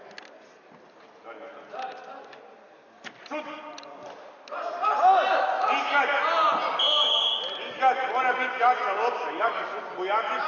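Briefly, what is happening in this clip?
Players and a coach shouting across a youth indoor football match in a large air-dome hall.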